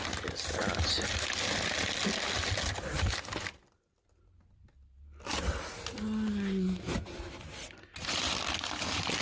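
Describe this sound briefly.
Newspaper wrapping crinkling and rustling as wrapped items are handled and pulled out of a box, with scattered knocks of objects being shifted.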